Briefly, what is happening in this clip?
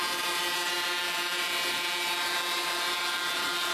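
Truck air horns sounding a loud, steady chord of several notes, held without a break.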